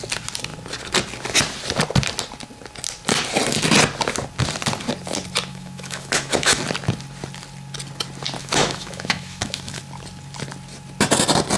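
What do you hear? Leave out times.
Knife cutting through the tape and yellow wrapping of a cardboard parcel, with irregular scratching, tearing and crinkling as the wrapping is slit and pulled away and the cardboard flaps are opened.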